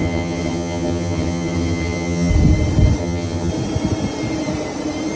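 A steady engine drone with a constant hum, louder and rumbling for about a second near the middle.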